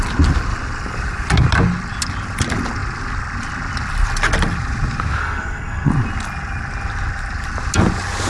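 Knocks and clicks from handling a freshly landed crappie and tackle in a small boat: the loudest pair comes about one and a half seconds in and another near the end, with scattered smaller ticks over a faint steady background.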